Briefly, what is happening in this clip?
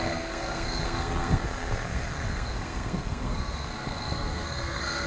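Electric Gaui X5 RC helicopter in flight, running in idle-up at 70% throttle without a governor. Its motor and rotor whine is a stack of tones that drifts gently up and down in pitch as it flies, over a rough low rumble.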